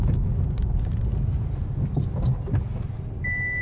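Car cabin noise: a steady low road-and-engine rumble that dies down over a few seconds, with a few light clicks and rattles. Near the end, a short, steady, high-pitched beep lasting about half a second.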